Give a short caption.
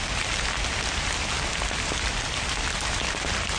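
Gentle autumn rain falling steadily: a constant patter with many separate drops ticking close by.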